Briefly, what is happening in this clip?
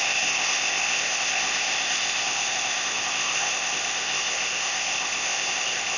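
Iguassu Falls' falling water making a loud, steady rushing sound, heard close up.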